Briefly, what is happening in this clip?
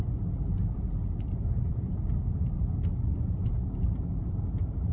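Steady low rumble of a car driving, heard from inside the cabin, with faint scattered ticks.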